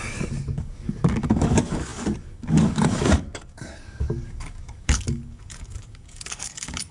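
A Thetford C2 plastic toilet cassette is slid back into its housing in a caravan's outside hatch, with several scraping, rattling pushes. A few sharp knocks follow as the hatch door is shut, and near the end a bunch of keys jangles in the hatch lock.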